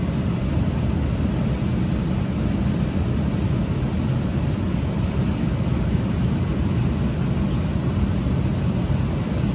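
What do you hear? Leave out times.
Passenger train running: a steady low rumble throughout.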